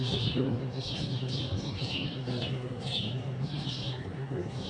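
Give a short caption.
Birds chirping.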